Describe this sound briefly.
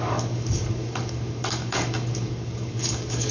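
Irregular light clicks and scrapes of a small screwdriver and fingers working at a laptop's plastic screen bezel as the bezel screws are taken out. A faint steady low hum runs underneath.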